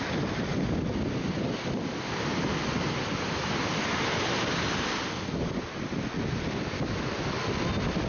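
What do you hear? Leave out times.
Ocean surf breaking and washing in, with strong wind buffeting the microphone: a steady rushing noise throughout.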